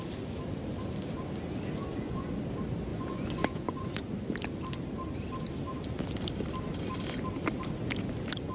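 Wild birds calling in forest, one repeating a short high chirp about once a second, over a faint steady piping note and scattered light ticks.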